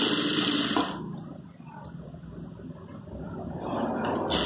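Industrial sewing machine stitching in two short runs of about a second each, the second starting near the end, as fabric strips are sewn together end to end.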